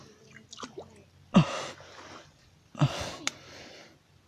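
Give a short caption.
A person breathing hard close to the microphone.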